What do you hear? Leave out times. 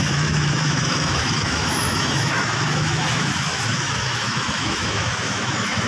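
City street traffic: jeepneys and other vehicles running past.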